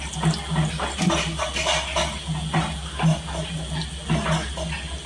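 A kitchen faucet runs a thin stream into a stainless steel sink while a cat laps from it. Soft, irregular lapping pulses come about once or twice a second over the running water.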